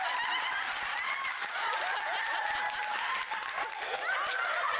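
A room of people clapping while many voices call out and cheer over one another.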